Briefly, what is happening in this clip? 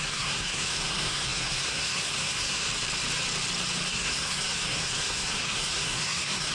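Honda Freeway 250 scooter's single-cylinder engine running while riding, over a steady rush of wind and road noise.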